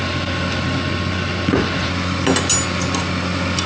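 Metal machine parts clinking and knocking as they are handled on a workbench: a few short clinks in the second half, over a steady low hum.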